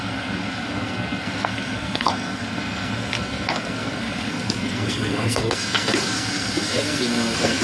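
Grapes tipped into a frying pan of oil, with a wooden spatula knocking against the pan a handful of times over a steady low hum.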